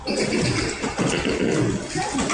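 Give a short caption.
Thin Bible pages being leafed through, a rustling of paper, with a few soft knocks.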